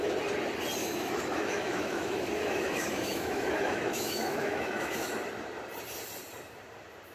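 Freight cars of a CSX manifest train, tank cars and covered hoppers, rolling past steadily on the rails. The sound fades out over the last few seconds.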